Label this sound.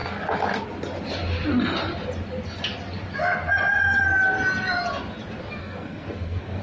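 handling noise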